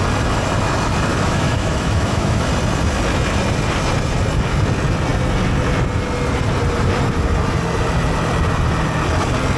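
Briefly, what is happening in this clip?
Yamaha R125's single-cylinder four-stroke engine running while the bike is ridden in city traffic, its note shifting up and down with the throttle.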